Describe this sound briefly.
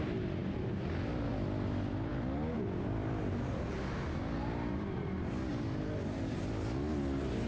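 Dirt bike engine revving up and easing off over and over, heard close up as the bike accelerates and shuts off through a series of jumps and turns.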